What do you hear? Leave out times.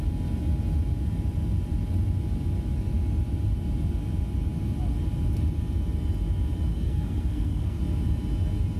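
Cabin noise inside a Boeing 737-700 taxiing: a steady low rumble from its CFM56 engines and the rolling airframe.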